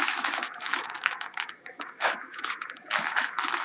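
Clear plastic candy bag crinkling as it is handled and squeezed, a run of irregular crackles and sharp rustles.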